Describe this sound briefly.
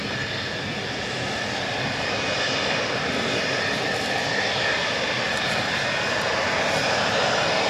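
F-16 fighter jets taxiing, their jet engines running as a steady rushing noise with a high, even whine.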